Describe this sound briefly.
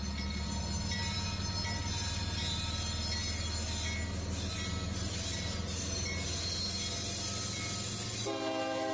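Diesel freight locomotive's air horn sounding the grade-crossing signal: two long blasts, a short one.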